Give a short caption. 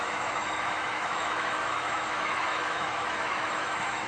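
Electric heat gun blowing hot air over freshly poured epoxy resin to warm it, a steady blowing with a fan whine.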